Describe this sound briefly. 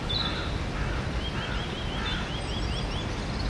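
Songbirds singing and calling over a steady low background rumble.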